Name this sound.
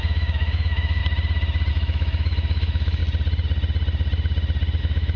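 motorcycle engine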